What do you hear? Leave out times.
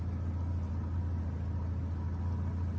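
Outboard motor of a rescue boat running at a steady idle, a constant low hum with no change in speed.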